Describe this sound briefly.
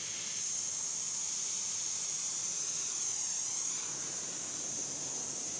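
Oxy-fuel torch flame hissing steadily as it heats a V-shaped spot on an angle bar.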